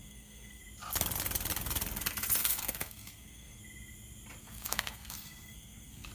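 Wings of a small sunbird fluttering in rapid rustling bursts, a longer spell about a second in and a short one about five seconds in, as the bird is caught by hand.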